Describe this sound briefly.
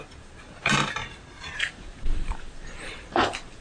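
Silicone spatula stirring chocolate callets in a stainless steel bowl.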